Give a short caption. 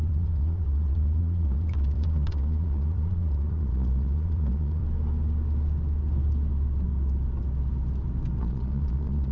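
Ford Focus 1.6 petrol four-cylinder engine and road noise while driving.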